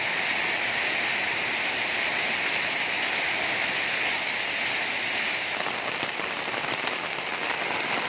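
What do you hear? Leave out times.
Very heavy rain pouring down and splashing on a street, steady throughout.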